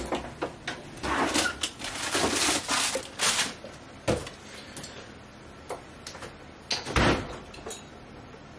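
Someone rummaging in an open refrigerator: rustling and light knocks as packages and containers are handled and taken out, and one sharp thump about seven seconds in.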